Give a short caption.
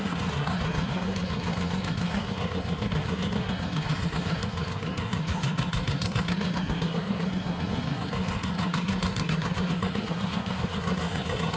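Fishing boat's engine idling steadily, with a fast, even chugging pulse.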